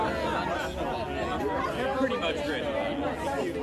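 Several people talking at once: overlapping conversation and chatter, with no single voice standing out.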